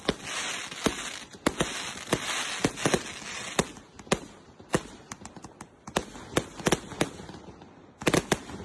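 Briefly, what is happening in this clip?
Nephilim 200-shot firework cake firing shell after shell.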